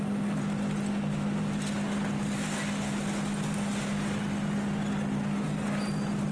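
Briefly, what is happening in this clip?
Volvo EC290C excavator's diesel engine running steadily at working revs while its demolition attachment breaks up the building, with rubble crashing down several times.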